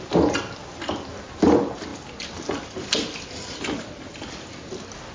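Wet, squelching sounds of dal bhat being eaten by hand: short, separate smacks and squishes, the loudest about half a second in and just under two seconds in, then fainter ones.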